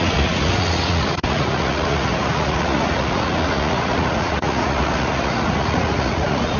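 O gauge model trains running on the layout's track: a steady rolling rumble, with a brief dropout in the sound about one and a half seconds in.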